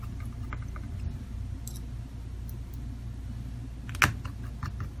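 Scattered light clicks and taps of small tools and phone parts being handled on a rubber repair mat, with one sharper click about four seconds in, over a steady low hum.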